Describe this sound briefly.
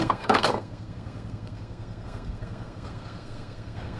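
Steady low machine hum, with a few sharp knocks and clatters of a cooked pig's head being handled on a steel tray.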